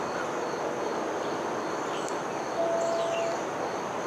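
Outdoor ambience dominated by a steady, high-pitched insect chorus, typical of crickets, over a faint even background hiss; a brief steady tone sounds once near the end.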